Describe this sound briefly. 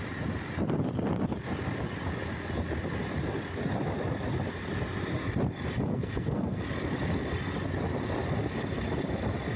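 Motorcycle riding at speed: steady engine and road noise with wind rushing over the microphone, and a thin high whine that wavers in pitch through most of it.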